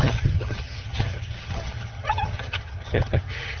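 Malamute/Siberian husky mix puppies playing in snow, with a short high whimper a little past two seconds in and a few sharp clicks about a second later, over a low steady rumble.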